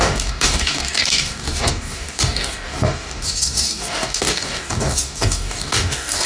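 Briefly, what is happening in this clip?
Gym chalk powder and crumbled chalk lumps rubbed and crushed between fingers.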